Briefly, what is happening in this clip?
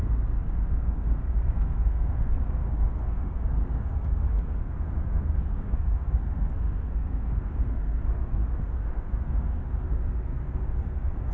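Steady low rumble with a hiss of background noise and a few faint, small clicks now and then.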